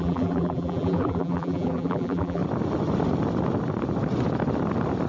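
Wind buffeting the microphone of a moving vehicle, a steady rough rumble with road and vehicle noise underneath.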